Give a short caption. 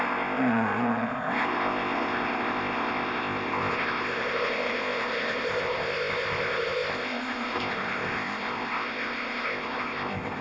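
Rally car engine heard from inside the cockpit, driven hard: the revs climb and drop over and over as the driver accelerates and lifts.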